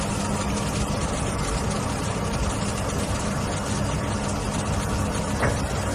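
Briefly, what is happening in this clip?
CAT 432F2 backhoe's diesel engine running steadily, powering the Dazzini QST3000D hydraulic chain saw mounted on it, with a constant low hum.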